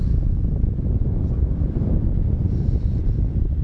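Wind noise buffeting the microphone of a motorcycle at road speed, a steady, low-pitched din with no breaks. The 2001 Yamaha FZ1's carbureted 20-valve inline-four engine runs beneath it.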